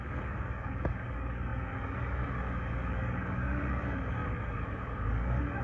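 John Deere 318D skid steer loader's diesel engine running under way as the machine drives, growing louder over the first couple of seconds and then holding steady. A single sharp click about a second in.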